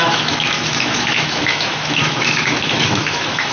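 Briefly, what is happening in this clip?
Rava vadai frying in hot oil in a kadai.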